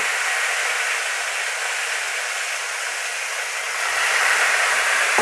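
Slices of marinated milkfish (bangus) steak sizzling steadily as they fry in hot cooking oil in a wok.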